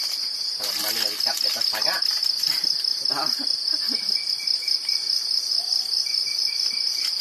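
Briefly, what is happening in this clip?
Steady, high, fast-pulsing insect chorus.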